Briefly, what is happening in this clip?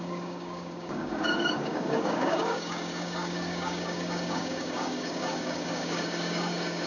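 Electric motor of a clay-processing machine running with a steady hum.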